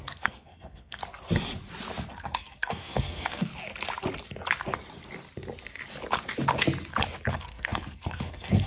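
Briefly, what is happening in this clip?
A dog licking its lips and chewing, with irregular wet smacks and clicks.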